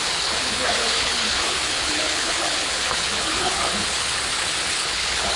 Vítr ve větvích, koník, lidé ve vile Rožana
powiat wałbrzyski, dolnośląskie, RP, 18 August 2019, 11:31